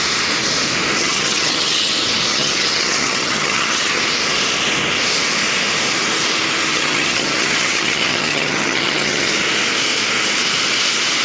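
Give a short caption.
Radio-controlled scale model Kamov Ka-52 Alligator helicopter running, its motor and counter-rotating coaxial rotors making a steady, loud, high rushing whir as it lifts off and hovers.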